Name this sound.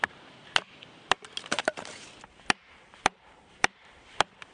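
mallet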